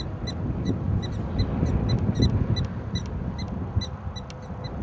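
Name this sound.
prairie dog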